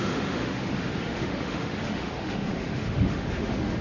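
Wind buffeting a handheld camera's microphone outdoors: a steady rushing noise, with a stronger low gust about three seconds in.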